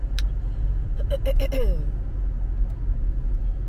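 Steady low rumble of road and engine noise inside a moving car's cabin. A single sharp click comes about half a second in. Near the middle there is a brief hummed vocal sound that slides down in pitch.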